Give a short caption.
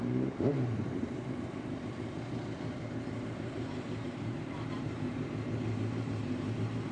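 Suzuki Hayabusa inline-four held at high revs during a burnout.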